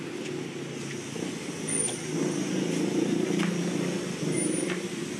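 A motor vehicle's engine running close by, swelling louder from about two seconds in and easing off near the end, with a few sharp knocks over it.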